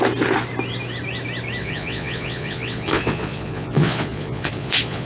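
Several sharp knocks and clicks from handling potting things, a quick cluster just after the start and single louder knocks in the second half. Between them a bird sings a quick trill of about ten rising chirps.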